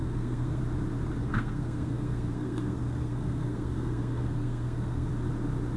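Steady low hum over a low rumble: background room and microphone noise between narration, with one faint click about a second in.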